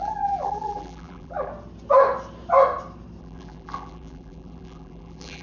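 A dog whining in a long wavering note, then giving three short barks in quick succession about two seconds in.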